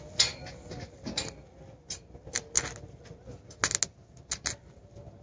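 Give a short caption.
Stick welding on iron: the arc crackling and popping in short, irregular bursts of sharp clicks as the electrode is struck and run.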